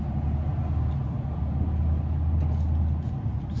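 A low, steady rumble like a vehicle engine running, which stops near the end.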